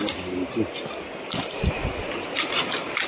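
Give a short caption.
Pebbles clicking against each other as they are picked up and handled on a stony riverbank: a scatter of a dozen or so sharp, irregular ticks over the faint steady wash of the river.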